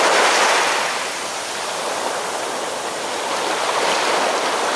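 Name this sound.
ocean waves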